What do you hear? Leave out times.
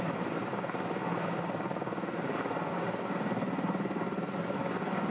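Heavy-lift sky-crane helicopter hovering and holding a transmission-tower section on its line: steady, loud rotor and turbine noise with a high whine running through it.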